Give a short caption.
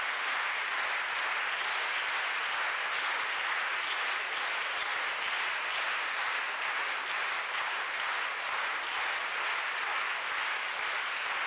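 Large concert audience applauding: dense, steady clapping that breaks out all at once and keeps up.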